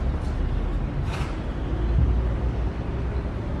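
A steady low rumble of background noise, with a brief burst of higher-pitched noise about one and a half seconds in and a soft thump a little after two seconds.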